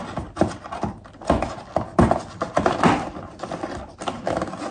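Plastic treat packaging and a cardboard advent-calendar box being handled: irregular sharp crackles and taps.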